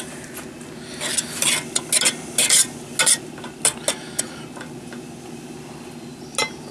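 A metal fork stirring tomato sauce in a small camp pot, scraping and clinking against the pot's side in a quick run of sharp strokes, then one more clink near the end.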